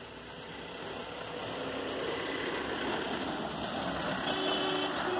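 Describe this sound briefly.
A dog growling in low stretches.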